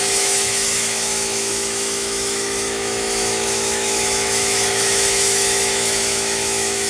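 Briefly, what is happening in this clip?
Air-fed gravity-cup paint spray gun hissing as it sprays paint onto car body panels. The hiss swells and eases with each pass over a steady machine hum.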